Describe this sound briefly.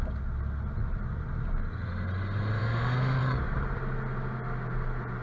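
2007 Ford Focus ST's turbocharged five-cylinder engine heard right at its stock exhaust tailpipe while driving.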